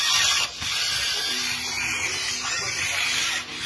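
Enabot EBO SE robot's small drive motors whirring as it rolls across a tile floor, with a faint steady hum in the middle and two brief pauses.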